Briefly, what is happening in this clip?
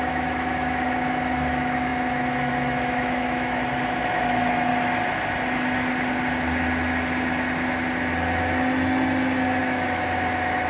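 Crane engine running steadily while holding a suspended load, with a steady whine over it.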